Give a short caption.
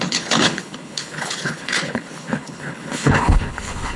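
Camera and bench handling noise: knocks, clatter and scattered clicks as the soldering iron is moved past the camera and the camera is picked up and repositioned.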